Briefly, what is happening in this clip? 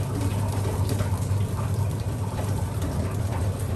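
Pork belly deep-frying in hot oil in an electric deep fryer: a steady bubbling sizzle.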